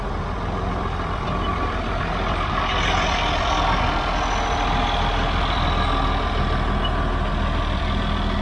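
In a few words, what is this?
tractor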